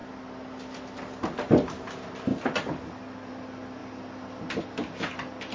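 A cat's paws and claws scrabbling and tapping on the floor of an empty bathtub as it pounces, in two bursts of quick clicks and thumps, about one and a half seconds in and again around four and a half seconds in, over a steady hum.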